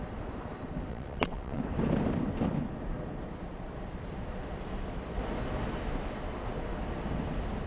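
Wind buffeting the microphone of a helmet-mounted action camera on a moving electric scooter, over steady road noise. A single sharp click about a second in.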